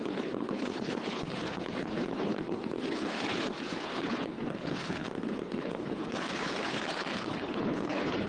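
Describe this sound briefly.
Pirotecnia Vulcano fireworks display: dense, continuous crackling from gold crackling effects, packed with sharp pops.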